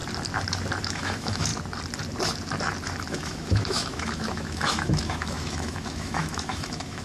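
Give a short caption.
German Shepherd puppies eating kibble together from a stainless steel feeding pan: steady chewing and smacking, with a dense run of small clicks and a few sharper ones as mouths and food knock against the metal.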